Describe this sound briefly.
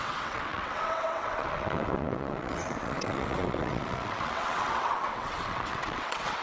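Ice skates scraping and gliding on the rink, heard through a helmet-mounted microphone with air rushing over it, and scattered sharp knocks of sticks and pucks.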